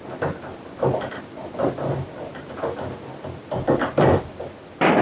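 Scattered small clicks and rustles of hand tools and electrical cable being handled at a wall box, roughly one a second, with a couple of sharper clicks about four seconds in and near the end.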